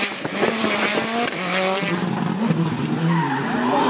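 Hyundai i20 R5 rally car's turbocharged four-cylinder engine revving hard, its pitch rising and falling repeatedly through the gears as the car drives through a corner, with tyre noise on the road surface.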